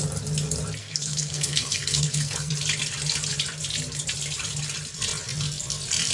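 Tap water running steadily into a stainless-steel sink, splashing over hands and a handful of green Indian olives as they are rubbed clean. It starts abruptly a moment in.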